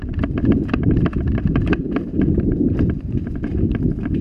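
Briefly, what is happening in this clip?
Mountain bike rattling and knocking down a rough stone-paved path: a steady low rumble with many sharp clicks and knocks as the wheels hit the stones.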